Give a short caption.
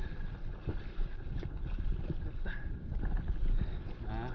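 Water rushing and splashing around a stand-up paddleboard as it is paddled onto and rides a breaking wave, with heavy wind buffeting on the board-mounted camera's microphone.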